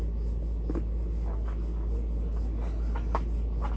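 Steady low background rumble, with several faint short high-pitched sounds scattered through it.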